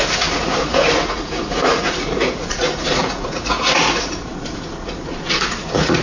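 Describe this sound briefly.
Boxes and packaging being handled during an unboxing: scattered rustles, light knocks and clicks.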